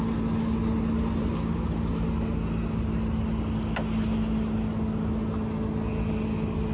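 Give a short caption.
A steady low engine drone with a constant hum.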